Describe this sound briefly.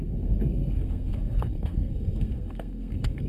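Wind buffeting an action camera's microphone as a steady low rumble, with a few sharp clicks and knocks from the bikes and gear being handled.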